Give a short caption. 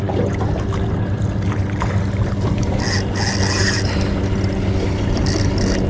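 A boat engine running steadily at low revs, with scattered knocks and scrapes over it.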